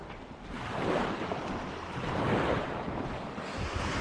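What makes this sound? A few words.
waves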